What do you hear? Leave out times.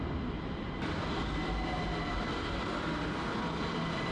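Metro train at an underground platform.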